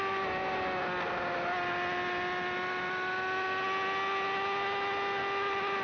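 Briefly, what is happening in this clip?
2018 Yamaha R6 inline-four with an Akrapovic full-system exhaust running at very high revs under hard acceleration.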